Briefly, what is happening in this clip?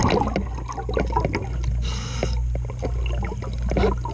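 Heard underwater.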